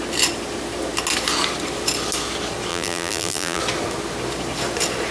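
A knife cutting along a trout's rib bones as the fillet is separated, giving a scatter of faint, crisp, irregular clicks.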